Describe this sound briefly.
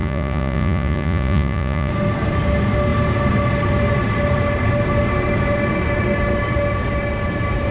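Intercity train with a CP 5600 electric locomotive and Corail coaches arriving and rolling past on the platform track: a steady low rumble of wheels with a high whine of several steady tones held over it.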